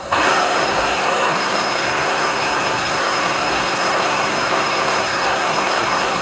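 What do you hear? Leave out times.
A drain-cleaning machine's motor running under a quieter steady noise.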